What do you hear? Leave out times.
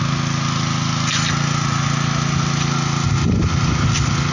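A small engine running steadily at a constant pitch.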